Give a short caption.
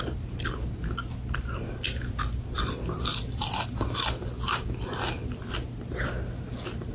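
Close-up mouth sounds of someone chewing crunchy breaded shrimp.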